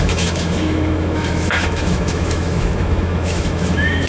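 Trading cards being handled on a tabletop: a faint tick about a third of the way in and a sharper click near the end as gloved hands pick up the stack, over a steady low hum.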